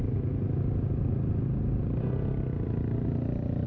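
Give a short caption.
Kawasaki Z800 inline-four engine running steadily under way, heard from the bike itself as a loud, continuous low rumble mixed with road and wind noise.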